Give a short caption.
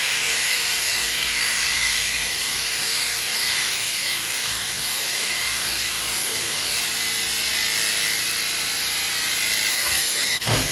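Corded electric horse clippers running steadily with a constant whine while cutting the hair on a horse's leg.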